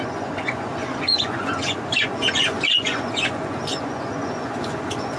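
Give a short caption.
Caged parakeets chirping and twittering, short high calls in quick clusters over a low steady hum.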